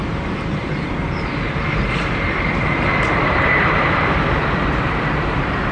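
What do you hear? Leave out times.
Jet airliner on landing approach: a broad engine rumble easing off as the plane passes.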